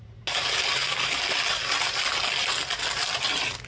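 Crinkly printed packaging wrap crumpling and rustling as it is handled, a dense crackle that starts about half a second in and stops just before the end.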